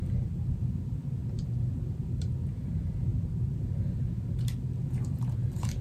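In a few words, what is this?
resin stick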